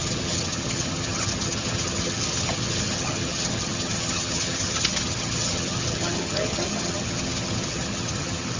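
Chopped onion, garlic, ginger and green chili frying in oil in a pan: a steady sizzle as they are stirred with a wooden spatula, with a few faint clicks of the spatula against the pan.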